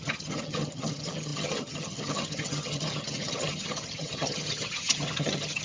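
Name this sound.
washing in sink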